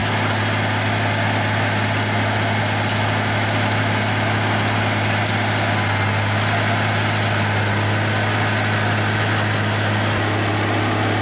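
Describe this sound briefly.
JCB Fastrac 8250 tractor's engine running steadily under load while it powers a PTO-driven FAE mulcher shredding brush, a continuous machine hum.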